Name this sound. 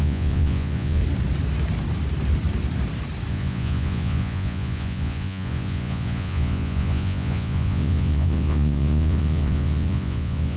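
thunderstorm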